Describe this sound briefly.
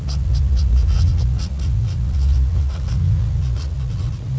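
Whiteboard marker squeaking and scratching on a whiteboard in many short strokes as a word is written, over a steady low hum.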